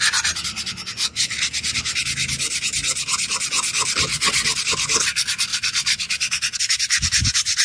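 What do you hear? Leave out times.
Hand sanding with P220 sandpaper on a painted metal model car body.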